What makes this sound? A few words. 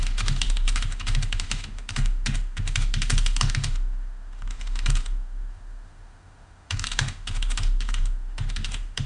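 keyboard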